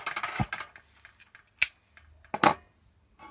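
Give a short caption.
Esbit pocket stove burning a solid-fuel tablet under a stainless steel cup of water: several short bursts of rapid crackling with a scattered handful of sharp ticks in between.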